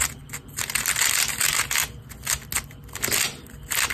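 Moyu WRM V10 3x3 speedcube being turned fast during a solve: bursts of quick plastic clicking and clacking from the layers, with short pauses between bursts. The cube is new and not yet lubricated.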